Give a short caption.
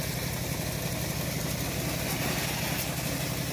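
Engine-driven homemade bandsaw mill running steadily as its blade rips through a teak log.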